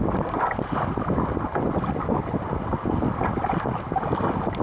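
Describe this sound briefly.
Wind blowing across the microphone, with water splashing and sloshing from kayak paddle strokes.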